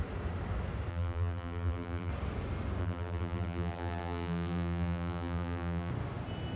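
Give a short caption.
City road traffic: a steady rumble of engines and tyres from passing cars and city buses.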